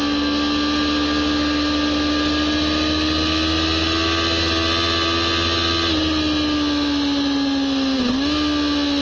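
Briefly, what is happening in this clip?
Kawasaki ZX-10R inline-four sportbike engine at high revs on a race track, heard from on board.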